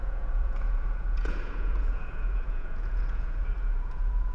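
Floor hockey in a gym: sharp clacks of plastic sticks and ball, a loud one about one and a half seconds in and another near the end, with lighter taps between, over a steady low hum.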